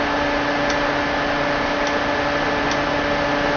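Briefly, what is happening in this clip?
Steady electrical hum with a faint hiss at a soldering bench.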